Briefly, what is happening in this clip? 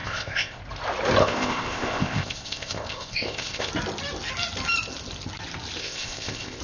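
Wet silk skeins being worked by hand in a large metal pot of dye-coloured water: steady sloshing and splashing.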